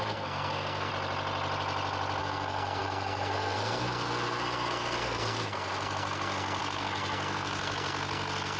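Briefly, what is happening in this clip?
Detroit Diesel 4-71 two-stroke diesel engine of a Dynahoe 200-4 backhoe-loader running while the machine is driven.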